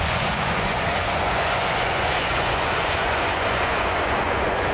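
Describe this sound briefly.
Jet engines of a Super Air Jet Airbus airliner running as it rolls along the runway.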